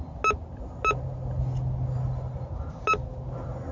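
Metal detector giving short, sharp beeps, about four or five at irregular intervals, as its coil passes over a dug hole: it is signalling a metal target still in the hole.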